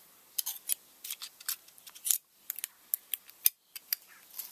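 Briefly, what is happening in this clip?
Sharp metallic clicks and taps of a hand tool working against the rusty valve plate of an opened Prestcold/Copeland refrigeration compressor.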